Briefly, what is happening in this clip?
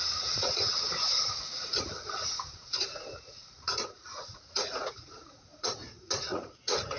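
Water poured into a pan of hot oil and frying potatoes and cauliflower sizzles.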